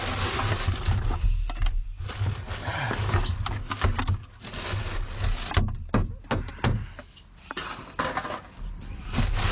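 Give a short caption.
Plastic bags and a cardboard box of rubbish rustling and crinkling as they are rummaged through and lifted inside a bin, in uneven bursts.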